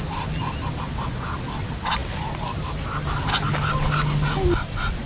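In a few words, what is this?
duck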